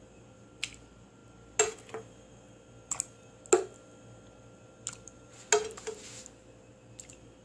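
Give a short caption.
Metal kitchen tongs clicking against a pan and wet chicken pieces squishing and dripping as they are lifted out of hot water and dropped into a glass bowl of cold water. The clicks and splashes come irregularly, some a little ringing.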